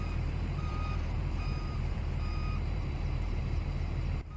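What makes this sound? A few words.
backup alarm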